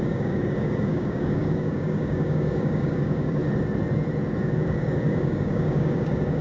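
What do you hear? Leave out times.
A vehicle engine running steadily.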